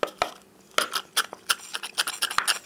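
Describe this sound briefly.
Two people sucking small Maaza mango-drink cartons through straws.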